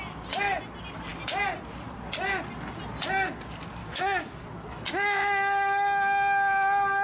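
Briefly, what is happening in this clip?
Kendo kiai.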